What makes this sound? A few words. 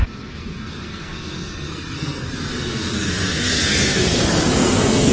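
airplane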